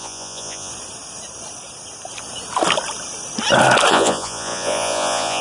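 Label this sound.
water splash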